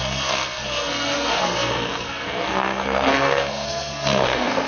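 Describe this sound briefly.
Electric 700-class RC helicopter (Gaui X7) flying 3D aerobatics: main rotor whooshing and motor whining, the pitch gliding up and down as the manoeuvres load the rotor.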